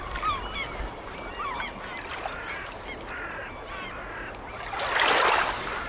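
A flock of birds calling, many short overlapping calls at once, faint in the background, with a brief rush of noise about five seconds in.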